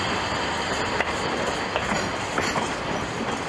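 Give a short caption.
A train passing close by: an SNCF BB 22200-class electric locomotive hauling a failed RRR regional set.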